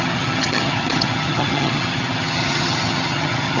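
Car engine idling steadily. Two sharp knocks come about a second in.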